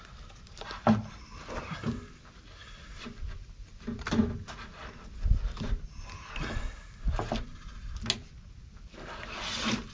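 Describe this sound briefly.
Knife cutting and scraping an armadillo's hide away from its shell, with the carcass shifting and knocking on the board: irregular knocks and clicks with a few short rasping scrapes.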